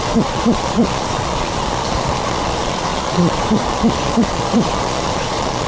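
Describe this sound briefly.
Owl hooting.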